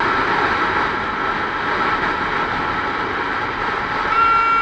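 Steady noise of a vehicle on the move, with a constant high whine running through it. About four seconds in, a sharper steady tone with overtones joins.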